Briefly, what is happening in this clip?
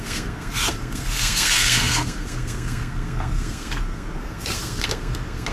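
Hands handling things on a wooden desk organiser: rubbing and sliding noises with scattered light taps and knocks.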